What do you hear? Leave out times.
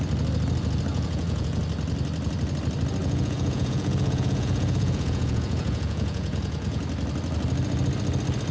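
Old military-style sidecar motorcycle engine idling close by, a steady low rapid pulsing, while vintage cars drive slowly past.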